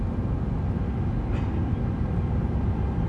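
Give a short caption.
Jet airliner's engines and airflow heard from inside the cabin during the climb after takeoff: a steady low roar with several steady whining tones from the engines.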